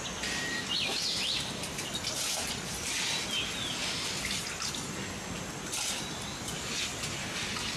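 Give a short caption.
Small birds chirping now and then, with scattered short clicks and drips of water over a steady background hiss.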